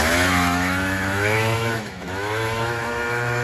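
Piaggio Zip scooter fitted with a swapped-in 125cc Runner engine, accelerating hard away with a climbing engine note. The note dips about two seconds in, climbs again, then falls away near the end.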